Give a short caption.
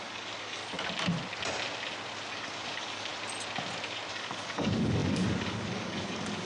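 Rain falling steadily.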